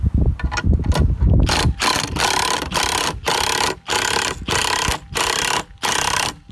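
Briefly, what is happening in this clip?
A hand ratchet wrench clicking through about nine quick strokes, each a short burst of ratcheting, as it turns the threaded rod of a coil-spring compressor on a car strut. Loose clicks and knocks of the tool and compressor follow.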